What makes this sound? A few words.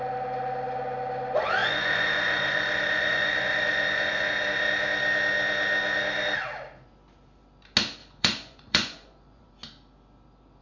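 coffee grinder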